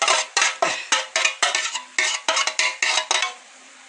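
Frying pan clinking and knocking as it is handled on the stove: a quick, irregular run of sharp metallic knocks, about four a second, that stops about three and a half seconds in.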